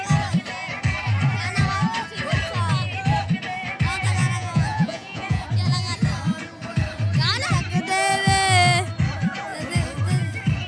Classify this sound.
Soundscapes > Urban